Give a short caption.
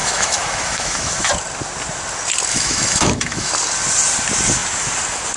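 Trunk lid of a Dodge Avenger sedan slammed shut.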